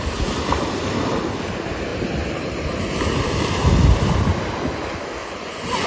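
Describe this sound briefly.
Small ocean waves breaking and washing up onto a sandy beach, a steady surf wash.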